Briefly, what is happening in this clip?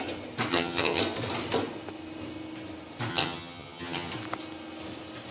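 A saw blade sharpening machine running.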